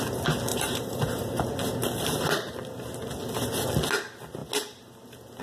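Homemade glue-and-shaving-cream slime being squeezed and kneaded by hand, with scattered sharp clicks and pops, about six, the loudest two near the end.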